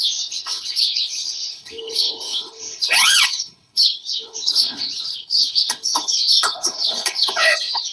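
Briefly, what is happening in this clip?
Indian ringneck parakeet calling: a steady run of quick high chirps and chatter.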